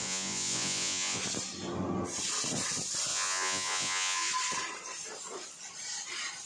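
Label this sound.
air gun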